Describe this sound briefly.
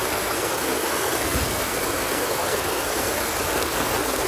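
A stream flowing steadily, an even rushing of water with a few brief low rumbles here and there.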